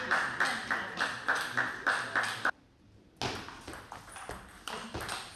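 A plastic table tennis ball bouncing repeatedly at a steady pace, about three pings a second. The sound cuts out for about half a second, then comes back as fainter, irregular ball strikes of a rally.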